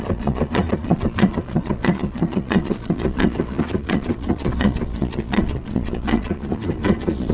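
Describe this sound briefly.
4.5 hp Nelson Brothers (Detroit Engine Works) hit-and-miss engine running slowly, a rapid steady clatter of its valve gear, igniter and latch-out governor.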